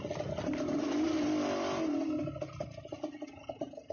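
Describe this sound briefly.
Dirt bike engine running under throttle on the trail, its pitch wavering up and down.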